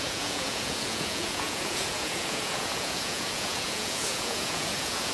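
Steady rushing of the Shirahige Waterfall and the river below, an even roar of falling water with no breaks.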